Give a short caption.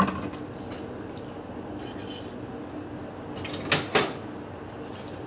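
Sharp clicks and knocks of metal kitchen scissors and a plastic food tray being handled on a cutting board.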